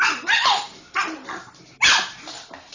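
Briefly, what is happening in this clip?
A pug barking at a Hoover vacuum cleaner: about a dozen loud, short barks in quick, uneven succession.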